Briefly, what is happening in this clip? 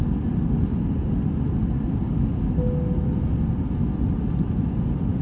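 Cabin noise inside an Airbus A319 at lift-off and in the first climb: a steady low rumble from the engines at takeoff thrust and the airflow.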